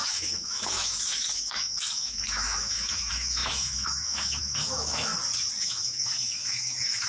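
Steady high-pitched drone of insects, with scattered faint clicks and rustles.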